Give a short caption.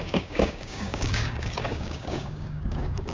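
Cardboard boxes and plastic bags being handled and shifted inside a dumpster.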